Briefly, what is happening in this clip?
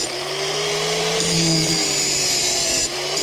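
Corded hand-held angle grinder dressing the edge of a thick commercial mower blade clamped in a vise, in several short grinding passes.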